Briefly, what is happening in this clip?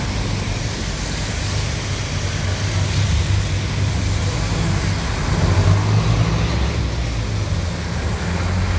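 Jeepneys' diesel engines rumbling past close by, with tyres on the wet road.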